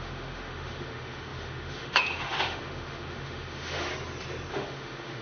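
Glass bottle and stemmed tasting glasses clinking and knocking on a glass tabletop as beer is poured, a few sharp clinks with the loudest about one and a half seconds in. A low steady hum underneath stops about four and a half seconds in.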